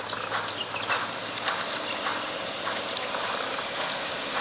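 Light handling of a cardboard retail box as it is turned over in the hands, over an even, quick ticking of about three clicks a second.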